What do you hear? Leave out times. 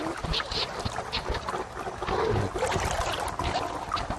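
Water sloshing and lapping as someone wades through waist-deep pool water, with soft splashes that echo around a large tiled room.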